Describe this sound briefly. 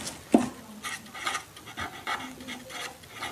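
Marker pen scratching on paper in many short, faint strokes as words are handwritten.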